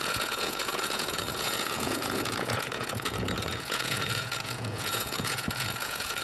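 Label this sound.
vacuum cleaner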